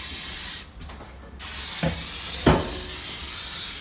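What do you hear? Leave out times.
Aerosol cooking-oil spray hissing into a frying pan in three bursts.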